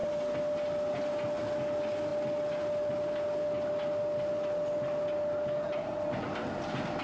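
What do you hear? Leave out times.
BQ1813/4Z-J heavy-duty CNC spindleless veneer peeling and clipping lathe working a log: a loud, continuous mechanical noise with quick, irregular knocking and clatter of wood.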